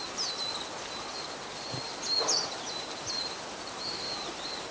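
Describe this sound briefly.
Japanese white-eyes calling: many short, high-pitched chirps in irregular runs, over faint outdoor background noise.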